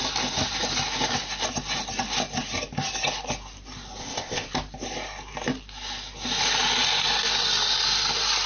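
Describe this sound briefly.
Leather gloves rubbing over an aluminium drink can.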